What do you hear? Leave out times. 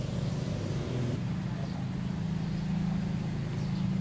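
A steady low engine-like rumble that swells and fades, with sharp metal clinks now and then as the stainless exhaust pipe sections are handled.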